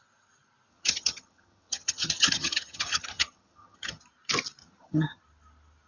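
Fruit being handled in a wicker basket: a few short, separate bursts of rustling and light knocking amid near silence.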